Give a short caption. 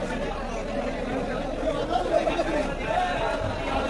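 People talking at once in a steady chatter of voices.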